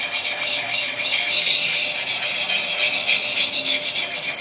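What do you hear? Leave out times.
Steel bit of a forged hatchet being sharpened by hand, a flat hand-held sharpener rubbed along the edge in rapid, even strokes. A few light clicks come first.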